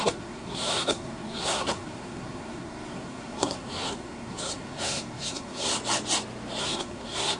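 Paintbrush scrubbing oil paint onto textured canvas: about a dozen short, faint scratchy strokes at an uneven pace, with a pause of a second or so partway through.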